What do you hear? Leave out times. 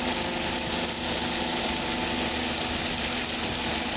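Water splashing and pouring off a box sampling dredge as it is hoisted out of the sea on its cable, draining seabed mud, over the steady hum of the ship's machinery.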